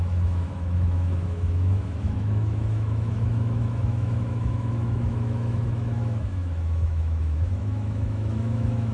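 Motorboat engine running steadily under load while towing, over a rush of wind and water; its pitch dips briefly about two thirds of the way through and then comes back up.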